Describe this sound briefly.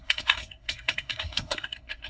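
Computer keyboard being typed on.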